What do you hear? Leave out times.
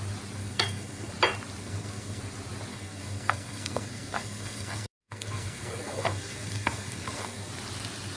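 Rice and chopped onion frying in a nonstick pan, stirred with a wooden spoon that clicks and scrapes against the pan over a low steady hum. After a cut.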